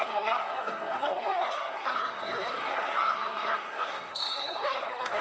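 Live sound of a basketball game in a gym: the ball bouncing on the hardwood, sneakers squeaking in short chirps, and spectators talking, all echoing in the large hall.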